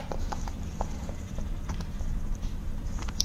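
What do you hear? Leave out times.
Close-miked ASMR eating sounds: scattered soft clicks and sticky squishes as chopsticks work through a chocolate-glazed cake and she chews.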